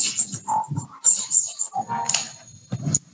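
Sound from a lab video playing inside the presentation: scattered handling noises over a faint high whine, with two sharp knocks in the second half. It stops just after two and a half seconds in.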